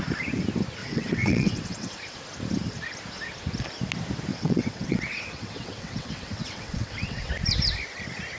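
Birds chirping and calling in short phrases over irregular low wind buffeting on the microphone, with one sharp click about four seconds in.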